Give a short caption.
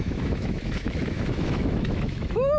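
Wind buffeting the microphone over the tyre and trail rumble of a mountain bike riding fast down dirt singletrack.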